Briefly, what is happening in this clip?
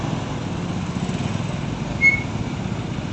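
Slow road traffic through a sharp bend: engines of trucks, cars and motorcycles running steadily. Two short high chirps cut through.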